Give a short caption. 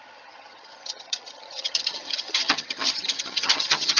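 Dogs moving about inside a Canyak Utility U Series kayak hull: claws clicking and scraping on the hull.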